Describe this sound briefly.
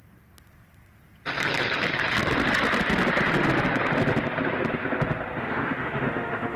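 Thunderstorm: heavy rain rushing steadily, broken by sudden thunderclaps and rumbles.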